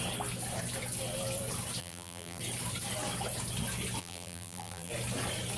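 Water from a homemade vortex fountain swirling and splashing steadily as it drains through the centre hole of a glass container into the bucket below, over a steady low hum from its 650 GPH water pump.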